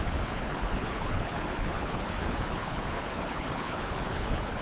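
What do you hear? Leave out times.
Steady outdoor rushing noise.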